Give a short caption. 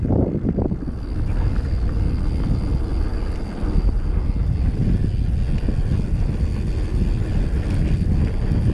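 Wind buffeting the microphone of a mountain bike descending a dirt singletrack, over the steady rumble of tyres on the trail and scattered clicks and rattles from the bike on rough ground.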